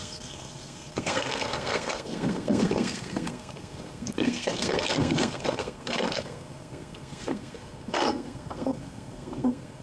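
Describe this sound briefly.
Irregular clusters of clicks, knocks and rattles.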